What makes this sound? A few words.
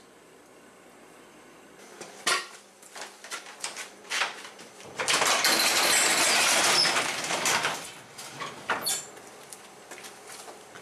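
garage door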